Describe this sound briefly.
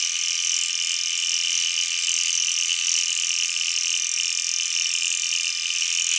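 Round column milling machine driving a homemade fly cutter across the cast-iron flange of a Cummins 5.9 12-valve exhaust manifold, facing it flat: a steady, high-pitched cutting sound.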